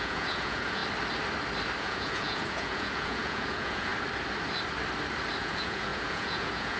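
Class 186 electric locomotive (a Bombardier TRAXX) running along the line: a steady rolling noise of wheels on rails, with faint light ticks now and then.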